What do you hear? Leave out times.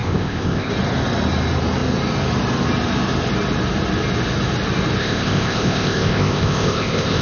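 Diesel locomotives of a BNSF double-stack intermodal train approaching and passing close, an EMD SD60M among them.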